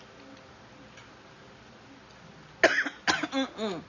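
A person coughing: quiet room tone, then a burst of about four coughs near the end.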